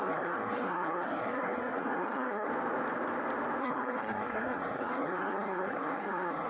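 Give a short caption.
Steady road and engine noise inside a moving car, picked up by a dashcam, growing gradually quieter as the car slows in traffic.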